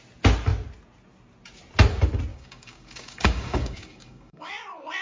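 Wooden kitchen cabinet doors banging shut three times, about a second and a half apart, as a corgi pushes them closed, each bang followed by a short rattle. A brief wavering vocal sound comes near the end.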